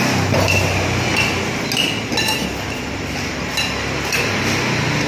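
A metal fork clinking against a plate and skewers as chicken satay is pushed off the sticks: about six light clinks, irregularly spaced, over a low steady hum.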